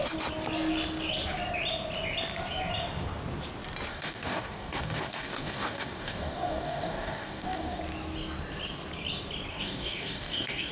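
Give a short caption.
Climbing perch being scraped against the blade of a boti to strip its scales, heard as three bursts of quick rasping strokes. Birds call and chirp in the background.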